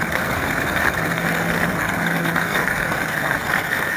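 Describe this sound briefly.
Motor and propeller of a 1/5-scale RC Cessna 182 running as the model rolls along pavement, heard from a camera on the airframe.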